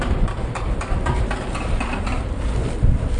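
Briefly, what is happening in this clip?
Charcoal kebab grill at full fire: flames crackling over hot coals, with frequent clicks and knocks of metal skewers against the grill bars over a steady low rumble.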